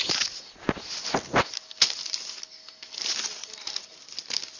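Sheet of lined writing paper rustling and crinkling close to the microphone as a letter is unfolded and handled, on and off, with a few sharp clicks in the first two seconds.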